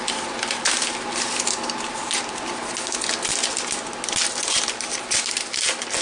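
Foil trading-card pack wrapper being torn open and crinkled by hand: a run of sharp crackles that gets busier about halfway through.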